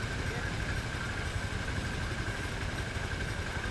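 Motorcycle engines idling faintly, a low steady rumble with a thin steady high tone above it.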